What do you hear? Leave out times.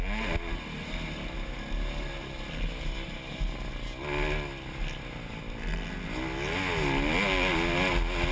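Honda CRF150R's single-cylinder four-stroke engine at race pace, revving up and dropping back again and again as the rider accelerates, shifts and eases off the throttle, with a few momentary breaks in the engine note.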